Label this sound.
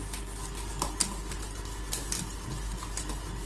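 whisk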